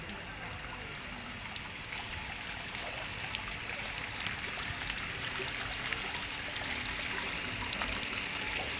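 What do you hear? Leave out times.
Water trickling steadily.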